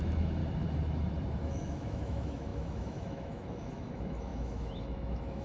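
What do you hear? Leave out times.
River LINE Stadler GTW diesel light rail train pulling away: its low engine drone and rolling noise on the track fade steadily as it recedes.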